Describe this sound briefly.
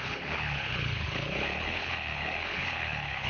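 Honda Click 125i scooter's single-cylinder fuel-injected engine running steadily just after starting. It now starts because the side-stand safety switch wire, cut by rats, has been reconnected.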